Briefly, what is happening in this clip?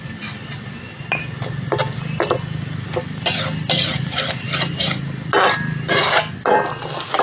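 Metal slotted spatula stirring and scraping stink beans and chillies frying in a metal wok over a fire, over a steady frying sizzle.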